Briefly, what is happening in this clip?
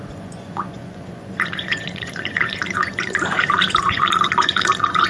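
Water trickling and dripping from a polystyrene foam bowl into a drinking glass.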